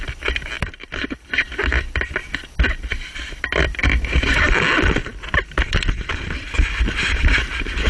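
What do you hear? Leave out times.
Handling noise on a camera in a waterproof housing as it is swung about: uneven rubbing and scraping with many sharp knocks, over a low buffeting rumble.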